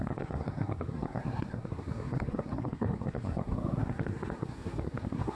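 Ride aboard a boat at sea: wind buffeting the microphone in a dense crackle over a heavy low rumble and the wash of the sea, with faint, indistinct voices behind.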